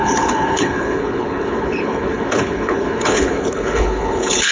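A few sharp clicks and knocks as the roaster's bean tray is handled, then freshly roasted coffee beans poured into a plastic cupping tray near the end, a loud rattling rush lasting about a second.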